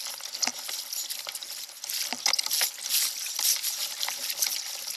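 Choppy sea water slapping and splashing against a kayak's hull as a hooked shark tows it through the waves, with irregular sharp splashes over a steady wash.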